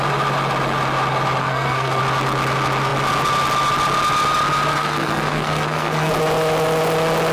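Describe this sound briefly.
Motorcycle engine running steadily at road speed under a rush of wind and road noise.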